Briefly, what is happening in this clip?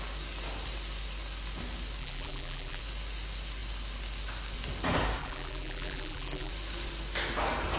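Onions frying in a pan of oil and butter, a steady sizzle. Four short knocks and clatters break into it.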